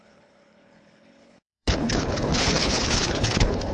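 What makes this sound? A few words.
motorcycle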